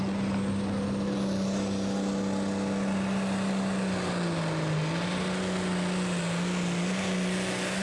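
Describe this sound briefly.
John Deere 4255 hot farm tractor's diesel engine running flat out as it pulls a weight-transfer sled, its pitch wavering as it works under the load.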